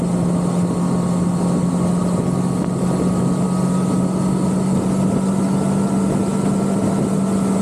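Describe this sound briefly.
Motorcycle engine running steadily while riding at road speed, with a rushing noise underneath.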